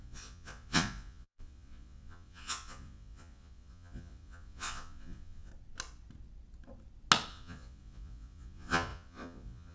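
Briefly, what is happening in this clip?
LEGO pieces clicking as they are pressed together and handled on a wooden tabletop. Sharp clicks come at an uneven pace, with about five louder snaps among them.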